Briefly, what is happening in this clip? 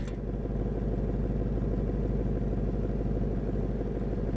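2024 Ford Mustang Dark Horse's 5.0-litre V8 idling through its quad-tip exhaust, heard from right behind the car.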